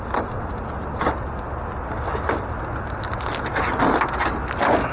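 Cardboard advent-calendar compartment being opened and its contents handled: a few short crackles and rustles of cardboard and packaging, the loudest near the end, over a steady low background rumble.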